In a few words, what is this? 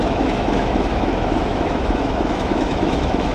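diesel locomotive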